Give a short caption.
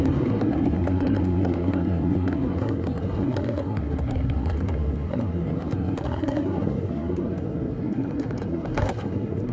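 Detroit Diesel Series 60 inline-six diesel of a 2002 MCI D4000 coach running with the bus under way, heard from on board.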